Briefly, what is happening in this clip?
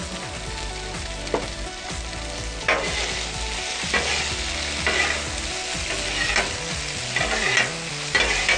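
Beef strips sizzling in oil on a Blackstone flat-top griddle while metal spatulas toss them.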